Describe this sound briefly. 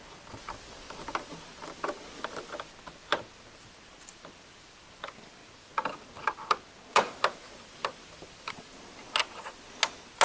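Irregular small plastic clicks, taps and rattles as a tail-light housing is fitted back onto the car body and its screws are driven in with a hand screwdriver.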